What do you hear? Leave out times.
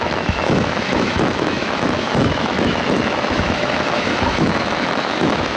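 Fireworks display: a rapid run of shell bursts and dense crackling.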